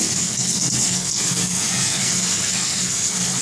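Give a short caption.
Thin stream of water running steadily from a faucet into a sink basin, with a few brief splashes.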